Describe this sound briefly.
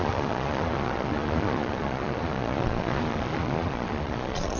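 Sea water washing against the rocks of a jetty, with wind on the microphone.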